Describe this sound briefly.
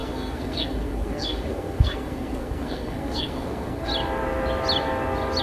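Horn of an approaching Amtrak GE P42 Genesis diesel locomotive, sounding in long blasts.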